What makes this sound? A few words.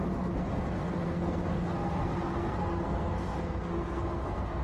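freight train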